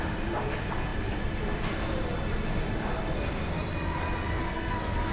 Dongchang Road station, Shanghai - Walking in the subway station
Walking in the subway station, Subway station broadcast messages, Walking in underground passage, Binaural recording, Zoom H6+ Soundman OKM II